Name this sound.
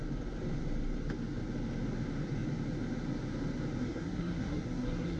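tractor engine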